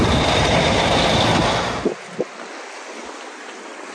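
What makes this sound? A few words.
wind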